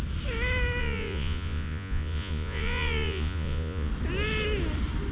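Domestic cat meowing three times, each call about half a second to a second long and rising then falling in pitch, with a fourth meow starting at the very end.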